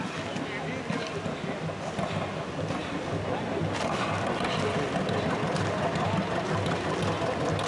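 John Deere compact tractor's diesel engine idling steadily, getting louder toward the end.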